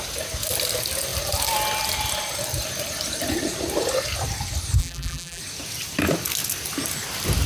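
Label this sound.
water trickle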